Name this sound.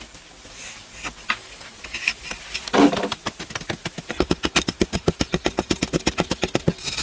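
stick scraping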